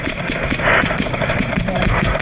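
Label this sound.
airsoft gun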